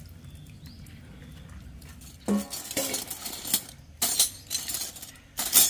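Stainless steel spoons and forks clinking against one another as a hand sorts through a pile of them in a plastic colander. The clinks start about two and a half seconds in with a short dull knock, then come scattered and irregular, loudest near the end.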